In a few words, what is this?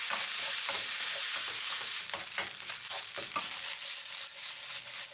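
frying pan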